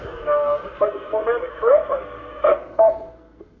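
A voice coming over a Yaesu FT-8900 FM transceiver's speaker, thin and narrow-sounding, in short phrases that stop just before the end.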